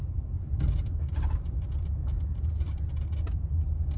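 Car driving, heard from inside the cabin: a steady low rumble of engine and road noise, with scattered light clicks and rattles.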